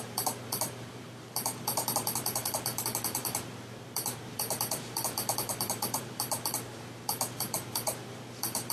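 Computer mouse button clicked in quick runs of about four or five clicks a second, each click placing a brush dab, with short pauses between runs. A faint steady hum sits underneath.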